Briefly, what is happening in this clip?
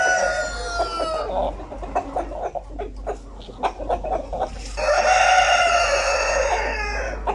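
Roosters crowing.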